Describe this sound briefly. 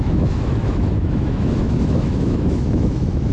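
Steady wind buffeting the microphone over the low rumble of a car driving along the road.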